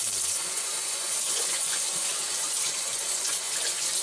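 Kitchen tap running steadily into a sink, a continuous splashing hiss of water.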